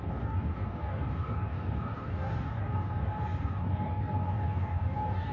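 Long double-stacked container freight train running past: a steady low rumble with a steady two-note whine over it.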